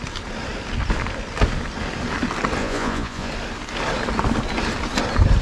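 Mountain bike rolling fast over a dirt forest trail: knobby tyres crunching on soil and leaves, with frequent rattles and knocks from the bike and a low rumble of wind on the microphone, heavier bumps near the end.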